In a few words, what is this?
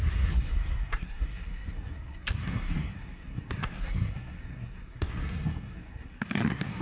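fireworks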